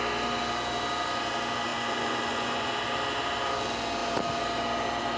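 Steady hum of running machinery made of several fixed tones, with one sharp click about four seconds in.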